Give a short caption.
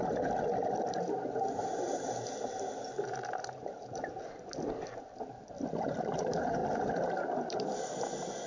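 A scuba diver breathing through a regulator.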